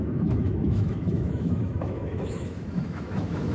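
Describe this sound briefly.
Passenger train running on the track, heard from on board: a steady rumble with the clickety-clack of the wheels over the rail joints.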